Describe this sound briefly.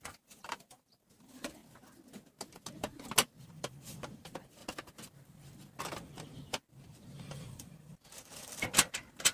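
Thin tinplate from a mustard oil tin being bent and handled with pliers: irregular metallic clicks, clinks and crinkles.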